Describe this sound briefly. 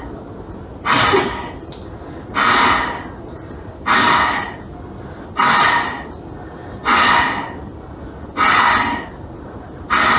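Bhastrika (bellows breath) pranayama.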